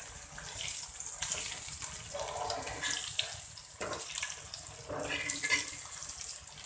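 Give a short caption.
Surmai (kingfish) steaks shallow-frying in oil on a flat tawa, a steady high sizzle, with scrapes and taps of a steel spatula against the pan as the pieces are turned over.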